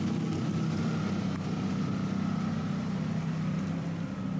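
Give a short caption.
Car engine running at low revs close to the ground as the car creeps slowly over a pen on asphalt.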